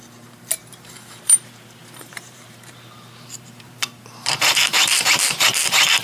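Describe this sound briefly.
Fine-bladed jeweler's piercing saw cutting a brass clock wheel blank on a bench pin, in rapid short strokes. A few faint ticks come first.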